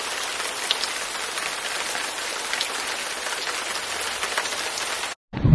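Steady rain falling, an even hiss with a few faint drop ticks, cutting off suddenly near the end.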